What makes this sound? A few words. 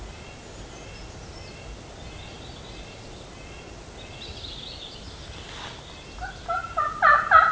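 turkey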